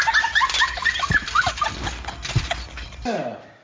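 High-pitched laughter in quick repeated bursts, dying away over the first two or three seconds, with a couple of dull thumps.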